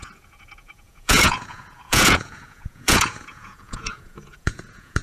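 Shotgun fired three times in quick succession, about a second apart, while shooting at doves. A few much fainter sharp clicks follow.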